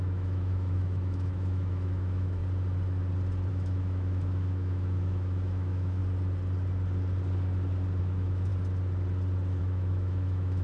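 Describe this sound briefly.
Steady, deep hum of a van's engine and tyres heard from inside the cab while driving through a road tunnel.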